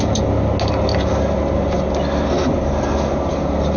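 A handful of light, sharp metallic clicks as bolts and an Allen key are handled on a lathe's milling slide, over a steady faint hum.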